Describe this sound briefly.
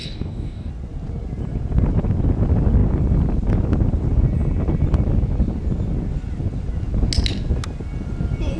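Wind buffeting the microphone outdoors: a steady low rumble.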